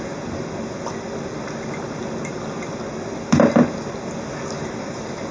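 A cocktail is poured from a metal shaker tin into a glass, a faint liquid trickle. A couple of sharp knocks come about three seconds in, as metalware or glass is set down on the bar.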